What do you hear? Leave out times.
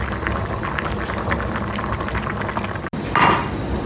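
Pot of kimchi jjigae boiling.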